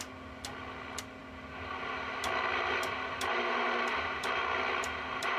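Radio receiver static hissing from a speaker, passing through the Palomar 90A amplifier's receive preamp. It swells louder twice, over a steady low hum and a faint tick about twice a second.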